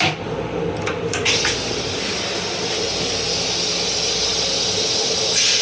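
Steady rumble and hum inside an M7 railcar's restroom, with two short clicks about a second and a second in. About five seconds in, a loud hissing rush starts suddenly as the onboard toilet flushes.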